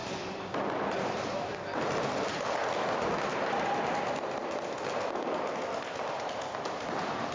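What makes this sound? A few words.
paintball marker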